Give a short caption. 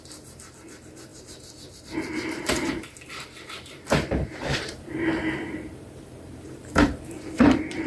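Fillet knife cutting along a small cod's backbone on a wooden cutting board, heard as a few short strokes of cutting noise. Several sharp knocks of the knife or fish against the board come in between.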